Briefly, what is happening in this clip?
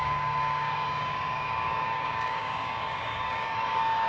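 Four rear-mounted Soloviev D-30KU turbofans of an Ilyushin Il-62 jet airliner running as it rolls along the runway after landing: a steady whine near 1 kHz with a fainter higher tone over a broad rushing noise.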